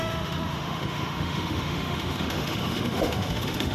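Motorbike engine running steadily with wind rush as it rides along a road. A bell-like chime rings out at the start and fades within the first second.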